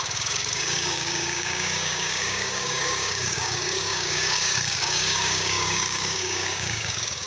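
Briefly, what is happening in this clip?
Honda Magna 50 with a Daytona bore-up cylinder, its small single-cylinder four-stroke engine rising and falling in revs as it is ridden slowly in tight circles.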